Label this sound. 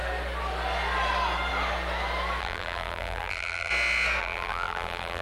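buzzer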